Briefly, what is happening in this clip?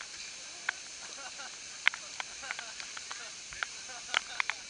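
Water splashing and slapping against a camera's waterproof housing at the surface of a swimming hole, in irregular sharp slaps over the steady rush of a waterfall.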